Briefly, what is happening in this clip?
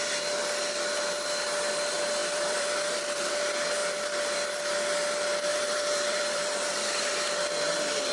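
Euro Fine EF6239 1000-watt handheld vacuum cleaner running steadily, its small brush attachment drawn over a computer keyboard. A constant whine sits over the rush of air.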